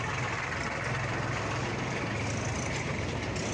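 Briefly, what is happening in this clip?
A vehicle engine idling steadily, a constant low hum.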